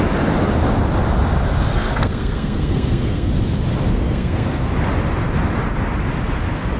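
Ocean surf breaking on a sandy beach, mixed with heavy wind buffeting the microphone; the mix changes abruptly about two seconds in.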